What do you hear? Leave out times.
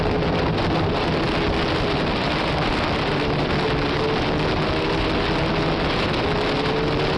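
Motorcycle engine running at road speed under heavy wind rush on the microphone.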